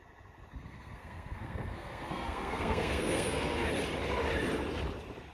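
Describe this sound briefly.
A train passing close by.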